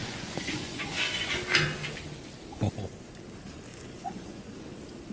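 Campfire under a smoker crackling and sizzling as bacon grease drips into the mesquite fire, with a brief louder clatter about two seconds in; it is quieter after that.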